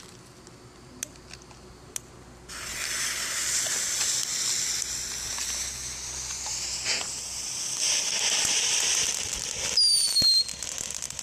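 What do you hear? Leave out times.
Small consumer firework fountain burning.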